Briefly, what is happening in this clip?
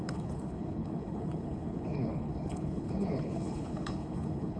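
A plastic fork clicking a few times against a plastic takeout container during eating, over a steady low background hum.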